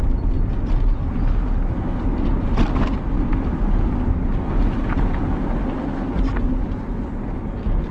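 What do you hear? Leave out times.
Wind noise on the microphone and tyre rolling noise of an e-bike riding on an asphalt lane.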